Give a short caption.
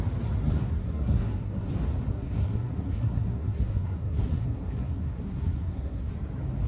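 Freight train of autorack cars rolling past.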